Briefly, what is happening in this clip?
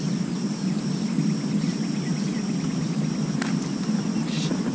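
Gentle water sloshing and lapping around a float tube, under a faint steady high tone.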